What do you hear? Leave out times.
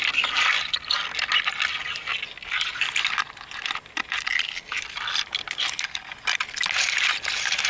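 Metal climbing gear clinking and jangling, with scraping, in dense irregular clicks.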